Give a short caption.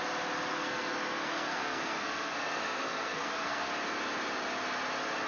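Volvo Penta D13 inline-six marine diesel engines running steadily at a constant speed, heard loud and close inside the yacht's engine room, with a thin high whine over the engine note.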